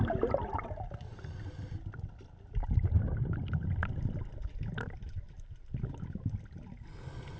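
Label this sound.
scuba bubbles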